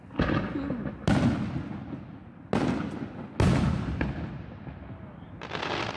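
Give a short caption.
Aerial fireworks shells bursting overhead.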